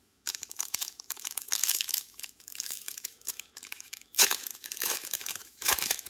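Foil wrapper of a trading card pack being crinkled and torn open by hand: a dense crackling that starts about half a second in and stops shortly before the end, with two sharper, louder rips partway through.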